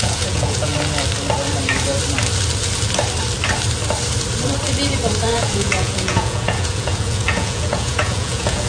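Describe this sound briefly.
Chopped garlic and onion sizzling in oil in a pot while a wooden spatula stirs, scraping and tapping against the pan.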